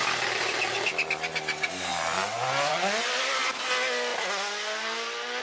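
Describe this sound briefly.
Toyota GR Yaris Rally1's turbocharged 1.6-litre four-cylinder engine revving hard as the rally car comes past at speed.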